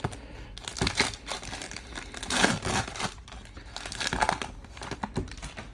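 Foil wrapper of a baseball card pack crinkling and tearing as it is opened by hand, in irregular bursts, then the cards being slid out of it.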